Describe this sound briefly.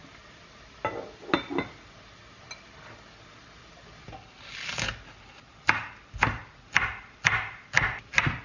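Kitchen knife mincing green onion on a wooden cutting board.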